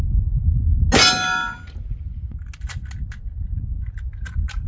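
A single shot from a PCP air pistol with the pellet striking a steel silhouette target, which rings with several clear tones for about half a second. Several light clicks follow as the pistol's action is worked.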